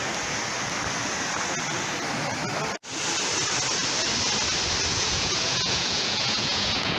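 Steady rushing of water from a river spilling over small cascades between rock pools. It cuts out for an instant about two and a half seconds in and comes back louder.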